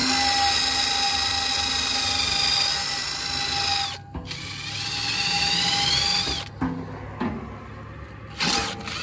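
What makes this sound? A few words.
power drill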